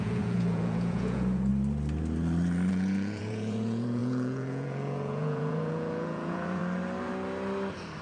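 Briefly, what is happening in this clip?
Lamborghini Murciélago V12 revving as it pulls away.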